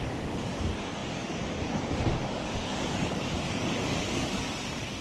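Atlantic surf: small waves breaking at the shoreline and washing up over the sand in a steady hiss.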